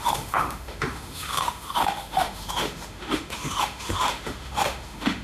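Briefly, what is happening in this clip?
Close-miked crunching and chewing as someone bites through firm green sticks taken from a silicone mould: many sharp, irregular crunches one after another.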